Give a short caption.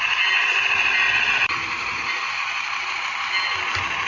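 HO scale Bachmann Shay model steam locomotive running along the track, a steady mechanical whir from its motor and geared drive.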